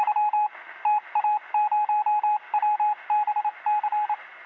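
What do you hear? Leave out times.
A fast run of beeps on one high pitch, keyed in short and long marks like Morse code, over a hiss with a faint steady whine, sounding as if heard through a radio or telephone line.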